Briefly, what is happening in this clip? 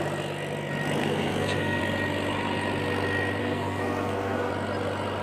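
Mahindra tractor's diesel engine running steadily under load as it pulls a disc harrow through wet mud.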